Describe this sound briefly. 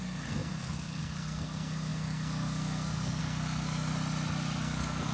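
Gas pressure washer engine running steadily under load, with the hiss of the water spray from the wand; the engine note shifts slightly a couple of times.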